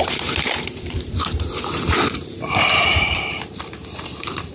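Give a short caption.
Irregular crackling and rustling of a palm frond's leaves and stem being handled and gripped while a scarecrow is set up in a flooded rice paddy.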